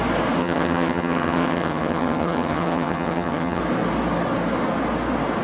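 TransPennine Express Class 185 diesel multiple unit's engines running, a steady rumble with a constant low hum under the station's echo.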